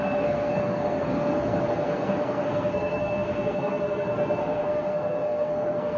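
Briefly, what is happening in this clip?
Steady, loud machine running noise with a constant hum at a few fixed pitches.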